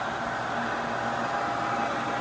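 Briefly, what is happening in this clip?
Kearney & Trecker horizontal milling machine taking a finishing face cut with a 3.5-inch high-speed-steel shell mill on a cast surface: a steady, even whir of spindle and cutter chewing through the metal, with no pauses or changes.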